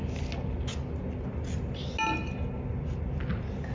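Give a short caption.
Tossed balls in a catching drill.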